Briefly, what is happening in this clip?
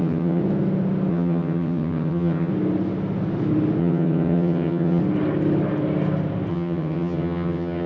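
A steady low engine drone made of several held tones that shift slightly in pitch.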